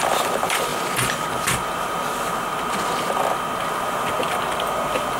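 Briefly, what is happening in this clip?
Micronics MANIC KM330 wireless slim keyboard being handled and typed on.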